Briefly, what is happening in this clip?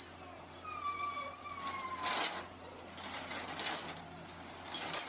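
UltraTrex AX110LRP amphibious excavator running with a steady low engine hum as it shifts on its pontoon tracks.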